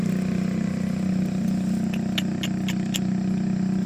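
A motorbike engine idling steadily, with a few short, sharp clicks about halfway through.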